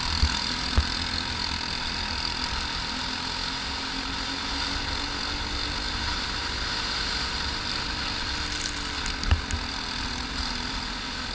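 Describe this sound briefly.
Briggs & Stratton LO206 single-cylinder four-stroke kart engine running flat out in a race, its revs rising on the straights and falling into the corners.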